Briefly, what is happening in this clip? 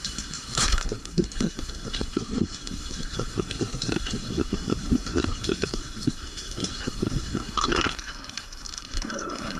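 Underwater sound of a speargun firing.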